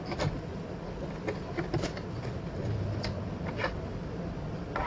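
Thin wooden jigsaw puzzle pieces clicking and tapping on a tabletop as they are picked up and set down, in scattered faint clicks at irregular intervals.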